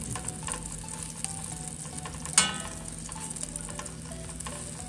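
Melted butter sizzling in a stainless steel frying pan as a buttered shawarma wrap toasts, with the light dabbing of a pastry brush. One sharp tap about two and a half seconds in.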